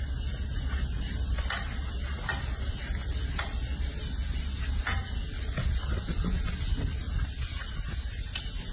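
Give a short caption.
Baby monkey being washed in a sink of soapy water.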